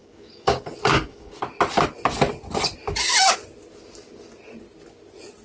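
Handling noise: a run of irregular clicks, knocks and rubbing lasting about three seconds, with no blender motor running.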